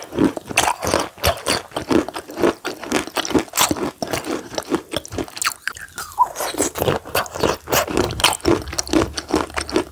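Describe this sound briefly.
Close-miked mouth sounds of someone eating spoonfuls of a soft grey food: a dense run of quick, crisp crunches and wet chewing clicks that keeps going with only brief pauses.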